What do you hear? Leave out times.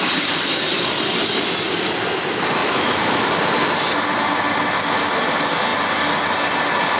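Freight train of tank cars rolling past: a steady rumble of steel wheels on rail, with clatter and high-pitched wheel squeal now and then.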